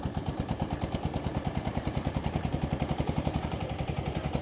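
A small engine running steadily out of sight, chugging with a fast, even beat of about ten pulses a second.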